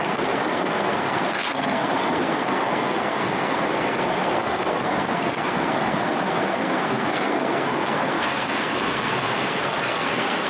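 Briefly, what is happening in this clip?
Steady rush of flowing river water, with hands splashing in shallow water.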